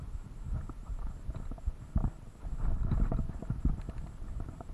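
Mountain bike riding down a rough dirt singletrack covered in dry leaves: a steady low rumble of tyres on the trail, with irregular knocks and rattles from the bike over bumps.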